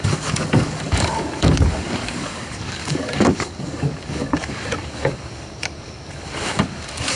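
Irregular knocks and clunks on an aluminium jon boat as a person shifts and kneels in it, the loudest a little under one and a half seconds in and again about three seconds in.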